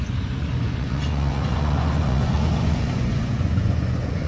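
Ford F-150 pickup truck's engine running as it drives slowly across grass towing a car trailer, a steady low sound that grows louder as the truck approaches.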